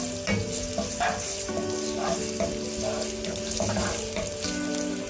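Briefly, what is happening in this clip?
Chopped onions sizzling in hot oil in a non-stick wok, stirred with a wooden spatula that scrapes and knocks against the pan several times.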